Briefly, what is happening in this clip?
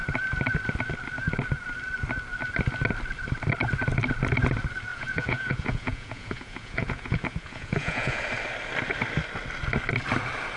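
Electric mountain bike rolling down a gravel track.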